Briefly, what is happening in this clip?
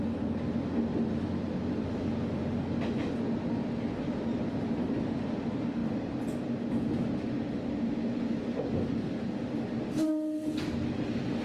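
Diesel railcar running along the line, heard from the cab: a steady engine drone over the rumble and clack of the wheels on the rails.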